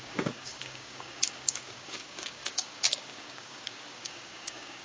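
Small clicks and taps from handling a vape mod's top-fill tank and a glass dropper bottle as the tank's top cap is unscrewed and the bottle is opened, with a dull knock about half a second in. The clicks come in an uneven run and die away after about three and a half seconds.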